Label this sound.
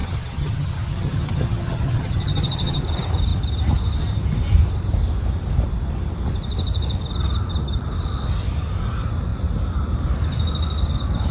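insects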